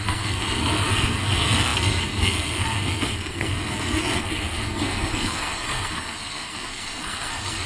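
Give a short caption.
Strong wind buffeting the microphone of a GoPro on a planing windsurfer, over the rush and hiss of water under the board.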